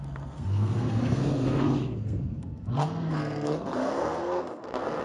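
Dodge Challenger driving past with its engine accelerating: a steady low note, then revving that rises and falls several times in the second half.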